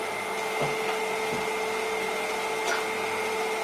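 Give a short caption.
Steady machine whir in an engine dyno cell, with a constant high whine running through it.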